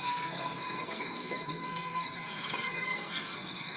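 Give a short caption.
Hand-tool work on metal in a truck workshop.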